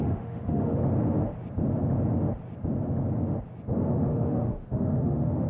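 Outdoor ambience picked up through an apartment window and filtered and effected in real time: a dense, low noise cut into pulses about once a second, with short gaps between them.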